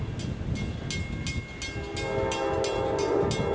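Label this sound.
train horn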